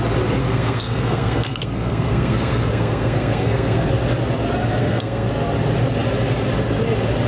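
Busy restaurant dining-room noise: a steady low hum under murmured background chatter, with a few sharp clinks of chopsticks and spoons against ceramic dishes.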